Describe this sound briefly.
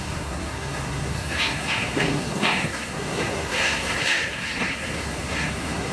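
A steady low machine hum runs throughout.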